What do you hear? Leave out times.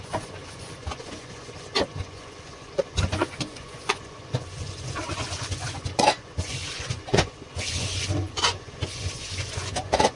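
Spiced liquid cooking in an open pressure cooker on the stove, a steady hum under scattered sharp pops and clicks.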